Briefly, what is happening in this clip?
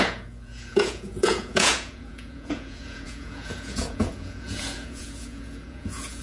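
Small container of flour shaken and knocked over bread dough.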